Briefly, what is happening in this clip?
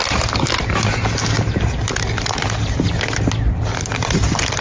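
Hands scooping and pressing a peat moss and compost seed-starting mix into a plastic seed tray inside a plastic tub: irregular scratchy rustling and crackling.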